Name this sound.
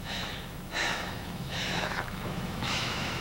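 breathing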